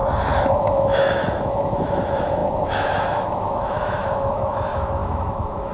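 A man breathing hard, about one breath a second, over a steady hum.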